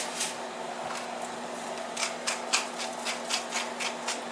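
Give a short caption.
Seasoning being shaken or ground by hand from a spice container over a baking dish of shrimp.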